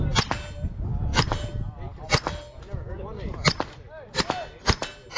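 Suppressed MP5-pattern carbine fired in a slow string of about seven single shots, coming quicker near the end. Steel targets ring with a brief tone after the hits.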